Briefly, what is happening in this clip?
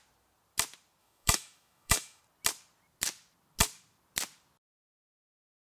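Pre-charged pneumatic .177 air rifle.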